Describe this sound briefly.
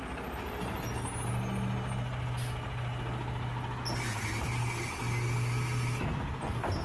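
Mack rear-loader garbage truck's diesel engine running as the truck moves and pulls up.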